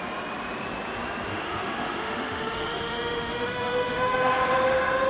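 Madrid Metro 3000-series electric train pulling out of the station. Its traction motors give a whine of several tones that rises steadily in pitch as it gathers speed, over the rumble of the wheels, getting a little louder in the second half.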